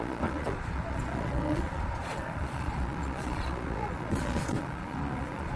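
Handling noise from a handheld wireless microphone as a battery is fitted into it: faint rubbing and shuffling, with two sharp plastic clicks a little after four seconds in.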